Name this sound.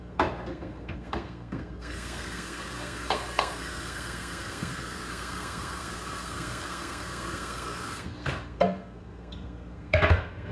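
water tap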